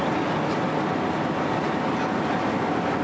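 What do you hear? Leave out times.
Steady cabin noise of a Boeing 767-300 airliner in flight: the even, unbroken rush of engines and airflow heard from an economy seat, with a few faint ticks over it.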